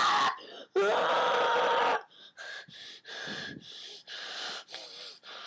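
A person's voice: two loud, drawn-out screams, then a run of short breathy wheezing gasps, about two or three a second.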